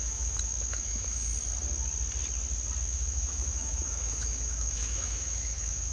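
Insects droning in one steady, unbroken high-pitched tone, over a low rumble.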